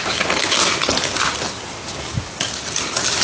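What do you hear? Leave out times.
Baseball trading-card pack wrapper crinkling and tearing as it is opened by hand, in scattered short bursts with quieter pauses between.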